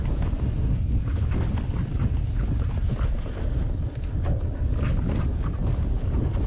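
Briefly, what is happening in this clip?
Steel hardtail mountain bike ridden along a dirt trail: steady wind buffeting on the action camera's microphone, with tyre noise and scattered clicks and rattles from the bike.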